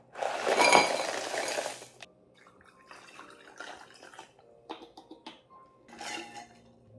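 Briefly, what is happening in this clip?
Kitchen dishes and utensils.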